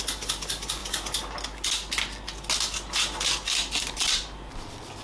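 Hand-twisted salt mill being worked, a fast run of dry clicks and crunches that stops about four seconds in; the salt is slow to come out.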